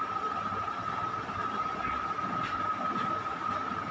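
Pause in speech: faint steady background hiss with a thin constant high-pitched whine.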